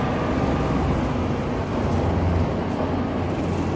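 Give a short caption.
Steady machinery noise of a garment factory floor: a continuous low hum under a broad hiss.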